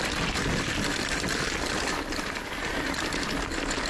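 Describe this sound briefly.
Mountain bike riding over a loose gravel and dirt track: tyres crunching and rattling over stones, with a steady low rumble of wind on the microphone.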